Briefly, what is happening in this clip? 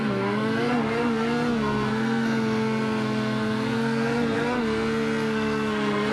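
Snowmobile engine running at high revs under load in deep snow, its pitch wavering up and down as the throttle and load change.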